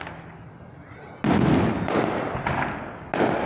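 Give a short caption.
Aerial fireworks display: a fast, irregular string of shell bursts, each sharp bang trailing off in a rolling echo.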